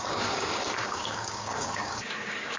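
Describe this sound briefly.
Fish curry gravy simmering in a pan: faint bubbling with many small pops and ticks.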